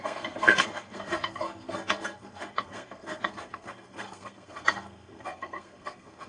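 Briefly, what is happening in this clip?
Sheet-metal housing and aluminium reflector of a 400-watt high-pressure sodium flood light being handled. It makes an irregular clatter of clicks, rattles and scraping.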